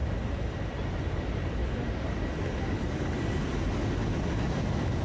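Jet airliner engines running at the airport, heard as a steady low rumble with a faint high whine, growing louder near the end.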